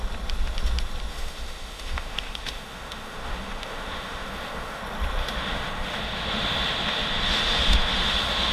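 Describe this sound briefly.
Mountain bike descending a dirt and gravel trail: tyres rolling over the rough surface, with frequent small rattles and knocks from the bike over bumps. Heavy wind buffeting on the microphone throughout.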